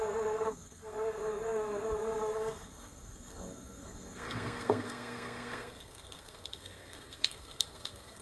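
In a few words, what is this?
wasp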